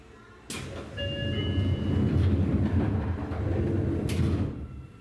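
Sliding doors of a Seibu 9000 series commuter train closing. A sharp hiss of air comes about a second in, then a low rumble as the doors run with a few short beeping tones, and a sharp thud near the end as they shut.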